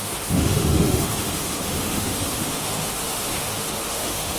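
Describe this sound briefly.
Steady rainforest rain falling, an even hiss throughout.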